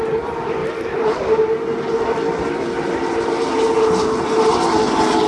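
Steady drone of distant engines with a held, pitched hum, growing gradually louder toward the end.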